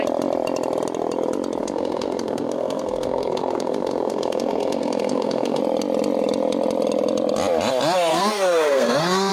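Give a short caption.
Maruyama 5100S 50 cc two-stroke chainsaw with a modified muffler cutting through Turkey oak logs, its engine note wavering as it loads and recovers in the cut.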